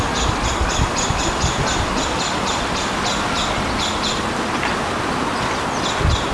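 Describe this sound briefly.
Garden ambience.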